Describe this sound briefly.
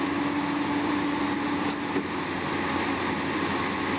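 Komatsu PC200 hydraulic excavator's six-cylinder diesel engine running under load while the machine swings and dumps rock.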